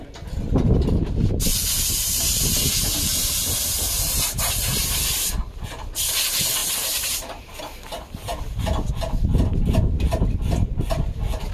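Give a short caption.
Rallycross car driven hard on track, its engine under a loud rushing hiss of wind and tyre noise.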